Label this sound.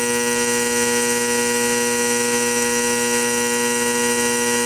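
bearing heater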